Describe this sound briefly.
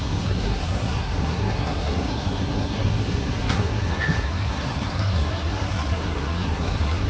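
Freight train of autorack cars rolling past close by, a steady rumble of steel wheels on rail.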